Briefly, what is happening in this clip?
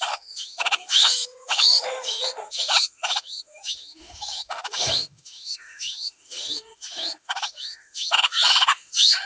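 Bulbul nestlings giving begging calls.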